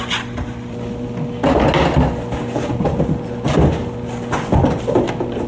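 Cardboard box and packaging being handled: rustling, with several knocks and thuds as the flat plastic cutting mats are pulled out of the box.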